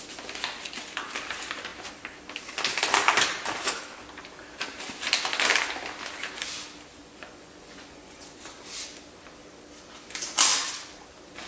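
Clear plastic sheeting crinkling and rustling as it is folded, smoothed and pressed by hand around a canvas painting, coming in a few short bursts with quieter handling between them.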